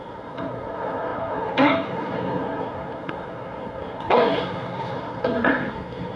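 A few sharp knocks and clatters of wood and metal being handled at a shaper table, the loudest about four seconds in, as boards are moved and the power feeder's mounting arm is worked.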